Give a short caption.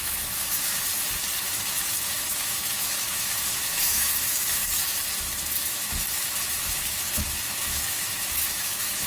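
Sliced meat and onions in tomato sauce sizzling in a paper-lined pot while being stirred with chopsticks.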